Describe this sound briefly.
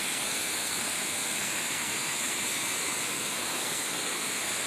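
Mountain stream rushing over rocks, a steady full rush of water.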